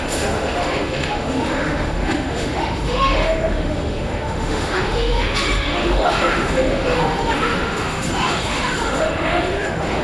Khirki, New Delhi, Delhi, India - The street outside the old mosque
Life just outside the old mosque.